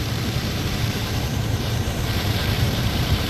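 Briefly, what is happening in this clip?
Car engine idling with the air conditioning running.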